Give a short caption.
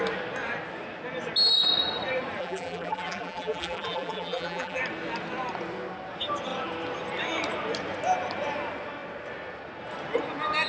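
Ambience of a large wrestling arena: a steady haze of distant, echoing voices from the hall, broken by a few sharp slaps or thuds.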